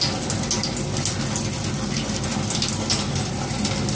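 Tyent 7070 water ionizer pouring a steady stream of water from its flexible spout into a sink, splashing evenly, with a low steady hum underneath.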